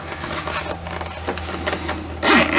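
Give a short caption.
Handling noises from dressing a ball-jointed doll: rustling and rubbing of its clothing and boots, with scattered soft knocks and clicks.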